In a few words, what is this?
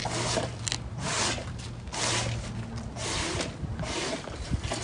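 rustling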